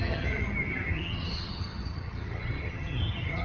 Brussels, Parc Rue Marconi.
By JM Charcot.